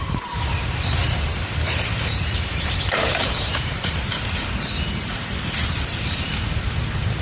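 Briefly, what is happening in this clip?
Low handling and rustling noise.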